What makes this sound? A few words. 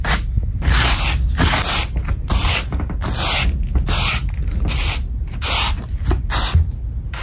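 cat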